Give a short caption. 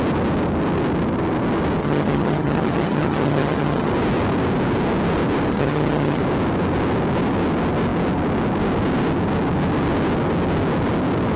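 Steady wind rush on the microphone mixed with motorcycle engine and road noise while riding at road speed, loud and clipped, with no let-up.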